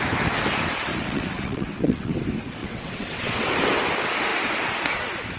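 Small surf waves washing up onto a sandy beach in two surges, the second about three and a half seconds in, with wind buffeting the microphone.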